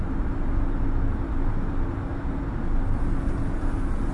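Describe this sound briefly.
Steady industrial din of a steel mill's converter hall, heard high under the roof.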